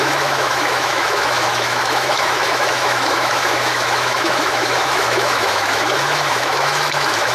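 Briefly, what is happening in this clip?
Aquarium filter return water splashing steadily into the tank, a constant trickling rush.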